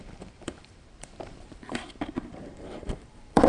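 A cardboard subscription box being handled and opened: light taps and rustles, then near the end a loud, brief rapid scrape of cardboard as the lid comes off.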